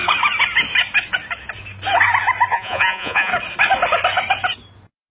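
Rapid, high chicken-like clucking and cackling, several calls a second, breaking off about five seconds in.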